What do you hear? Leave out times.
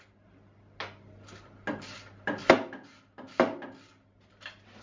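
Tap cutting a thread by hand into the mill drill's cast-iron head.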